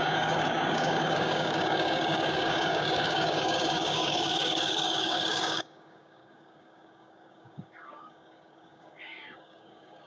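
Electric toothbrush buzzing in the mouth during a gum massage: a steady hum with brushing noise over the teeth and gums that cuts off suddenly about five and a half seconds in.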